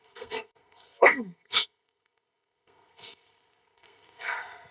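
A woman sobbing quietly in short, breathy catches, with a falling whimper about a second in and a longer shaky breath near the end.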